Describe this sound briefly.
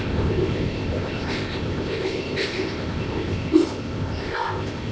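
Loaded covered hopper cars rolling past: a steady rumble of steel wheels on rail with irregular clacks, and a grade-crossing bell ringing at an even beat.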